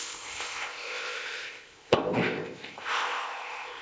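Glass water bong bubbling as smoke is drawn through it, then a sharp knock about two seconds in and a long breath out.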